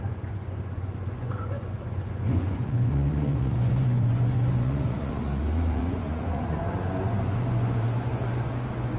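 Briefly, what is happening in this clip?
Road traffic: a motor vehicle's engine running close by with a steady low hum.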